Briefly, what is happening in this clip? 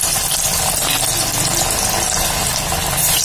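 Slices of alu vadi (colocasia-leaf rolls) deep-frying in hot oil in a kadhai: a steady bubbling sizzle with a few sharp crackles now and then.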